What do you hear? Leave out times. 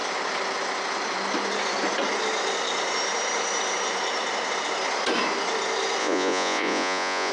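Heavy tow truck's hydraulic wheel-lift working under a flatbed truck's rear wheels, over the tow truck's steady running noise. A thin, wavering high squeal and a series of sharp metal clanks.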